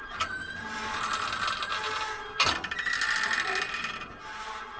Morning Star Ridge, Lamy, NM, USA - Squeaky Windmill Pumping Water in a New Mexico Desert
Listen to this giant old rusty windmill speed up and slow down as the wind helps it pump water for thirsty cattle in this gorgeous high desert of New Mexico.